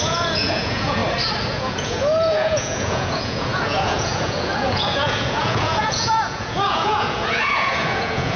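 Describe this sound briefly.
Basketball dribbling and bouncing on a hardwood gym floor during play, with players' voices calling out, all echoing in a large hall.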